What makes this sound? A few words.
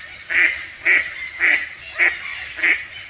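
waterbird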